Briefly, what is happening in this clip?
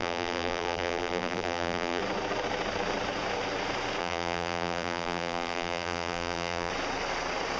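Medevac helicopter hovering low overhead: a loud, steady noise of main rotor and engine.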